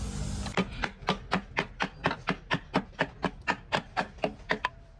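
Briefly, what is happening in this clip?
Steady low machine hum.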